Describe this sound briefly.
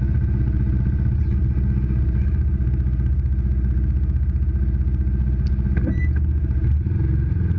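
ATV engine idling steadily.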